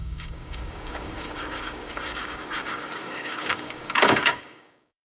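The last chord of an acoustic guitar dying away, followed by faint rustling and small handling noises, then a quick cluster of three sharp clicks about four seconds in.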